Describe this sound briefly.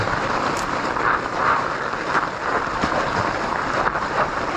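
Fat bike's studded tires rolling fast over ice and hard snow on a steep descent, a steady rushing and grinding noise mixed with wind on the microphone, with a few brief louder rattles.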